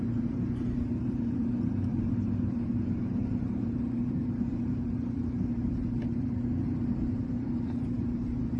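A steady low mechanical hum, like an engine or motor running, with a few constant low tones. A single sharp click comes about eight and a half seconds in.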